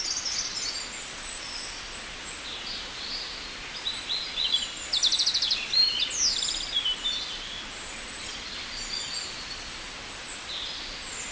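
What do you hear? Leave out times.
Small birds chirping and twittering: many short, high calls in quick succession over a faint steady hiss.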